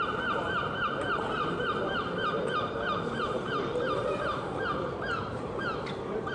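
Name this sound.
bird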